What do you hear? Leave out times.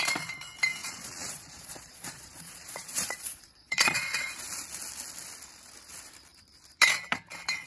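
Glass bottles clinking against one another as they are set one at a time into a plastic crate, with several sharp, loud clinks among lighter taps. Between them a plastic shopping bag rustles as the bottles are pulled out of it.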